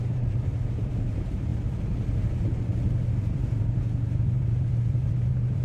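Steady low engine drone and road rumble inside a moving vehicle.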